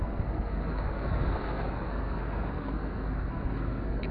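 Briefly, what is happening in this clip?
Steady wind rushing over the microphone, with the wash of the sea underneath.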